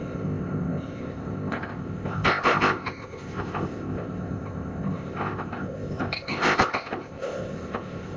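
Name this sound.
hydraulic breaker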